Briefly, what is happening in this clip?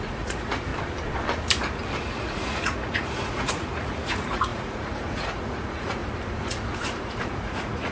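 A person chewing a large mouthful of wrapped food with raw oyster and garlic close to the microphone, heard as irregular small wet clicks.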